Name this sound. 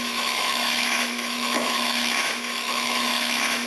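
whirring noise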